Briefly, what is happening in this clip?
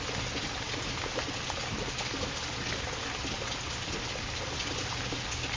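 Steady water sound, an even rushing wash with faint scattered ticks, played as a continuous ambient background track.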